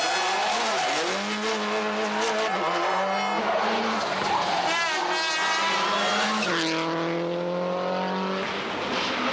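Subaru Impreza WRC rally car's turbocharged 2.0-litre flat-four engine revving hard at speed on tarmac. The engine note climbs and falls with the gear changes, and about two-thirds of the way through it drops sharply, then climbs again as the car accelerates.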